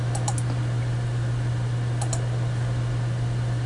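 Computer mouse clicking: two quick double-clicks, about half a second in and again about two and a quarter seconds in, over a steady low hum.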